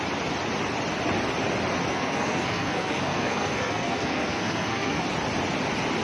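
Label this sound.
floodwater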